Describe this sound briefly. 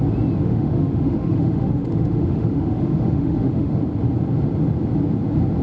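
Steady drone of an airplane cabin in flight: engine and rushing-air noise heard from inside the cabin.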